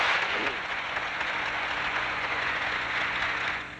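Audience applauding, a dense steady clapping that dies away near the end.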